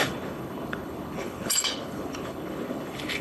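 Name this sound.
wrench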